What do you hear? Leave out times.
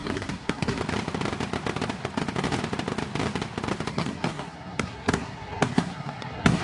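Fireworks display at its climax: a dense, rapid barrage of bangs and crackles.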